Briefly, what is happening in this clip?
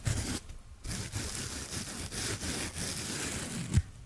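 Fingernails scratching and rubbing a fuzzy teardrop-shaped sponge held right next to a condenser microphone, in bouts with short pauses.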